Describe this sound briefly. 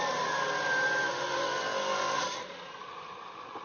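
Maktec abrasive cut-off saw's disc grinding through steel rebar, a loud harsh screech.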